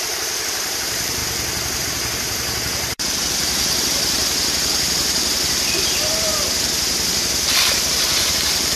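Steady high-pitched drone of insects, with a low rumble underneath from about a second in. About seven seconds in comes a brief scuff of bare feet on stones.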